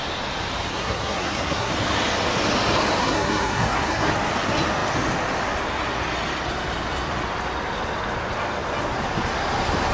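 Road traffic on a busy street: a steady rush of passing vehicles that swells about two seconds in and again near the end.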